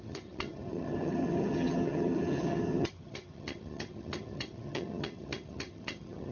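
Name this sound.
hammer on anvil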